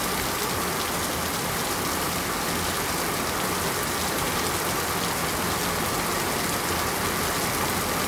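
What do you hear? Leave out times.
Steady rain hiss on a wet street, even and unbroken throughout.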